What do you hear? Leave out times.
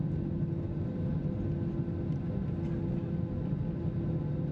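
Cabin noise of a taxiing Airbus A320-214, its CFM56-5B engines at idle: a steady low drone with a few constant tones.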